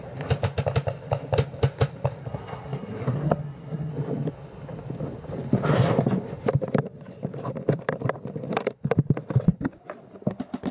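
Paintball markers firing in quick, irregular sharp pops, with a short rushing noise about five and a half seconds in.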